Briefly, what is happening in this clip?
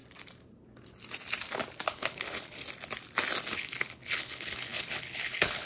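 Plastic shrink-wrap being torn and crumpled off a new Blu-ray case.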